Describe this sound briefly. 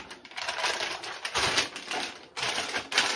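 Packaging being handled: a crinkly anti-static bag rustling, with foam and a cardboard box clicking and scraping in a quick, irregular run of small clicks and rustles.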